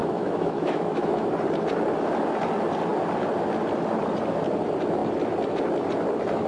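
Horse-drawn chariots racing: galloping horses' hooves and chariot wheels rolling over the sandy track, blended into one steady, dense rumble.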